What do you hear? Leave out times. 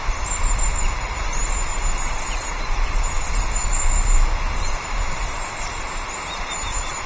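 Small songbirds calling on and around an osprey nest with thin, high chirps, over wind rumbling on the microphone.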